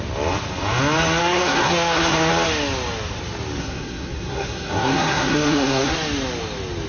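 A small engine revving up twice: each time the pitch climbs, holds steady for a second or two, then falls away.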